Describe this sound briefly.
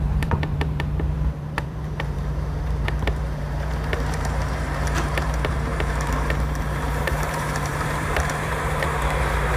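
N gauge model trains running on the layout: small electric motors whirring, with a steady low hum under them. Many small clicks come as the wheels pass over the track joints and points. The whir swells and fades as the trains move.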